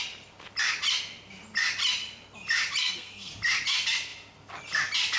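A francolin calling: a series of loud, harsh, grating double-note calls repeated about once a second.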